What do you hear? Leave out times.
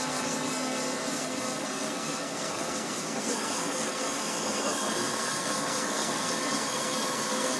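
Right spindle of a Wasino TH-102 CNC lathe running unloaded at about 1500 RPM, a steady mechanical whine.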